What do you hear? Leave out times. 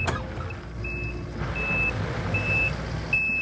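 Takeuchi TL12R2 compact track loader's diesel engine running hard as the lift arms raise the bucket.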